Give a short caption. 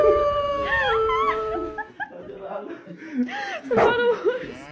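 A person's long, drawn-out moo-like cries.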